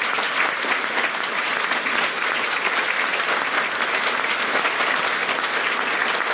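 Audience applauding steadily: a dense, even patter of many hands clapping that holds at one level throughout.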